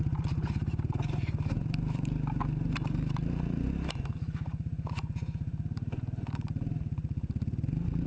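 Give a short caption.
Suzuki QuadRunner 4WD ATV's single-cylinder engine running steadily at low revs.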